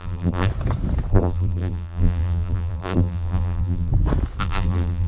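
Hiking footsteps crunching on a rocky dirt trail, at an irregular pace. A steady low rumble of wind buffets the microphone throughout.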